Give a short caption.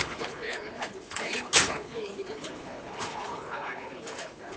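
Students chattering in a busy school hallway, with sharp metal clanks and clicks of locker doors and latches.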